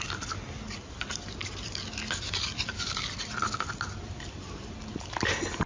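Dachshund chewing on a plastic toothbrush: bristles and handle scraping and clicking against its teeth, with one louder click near the end.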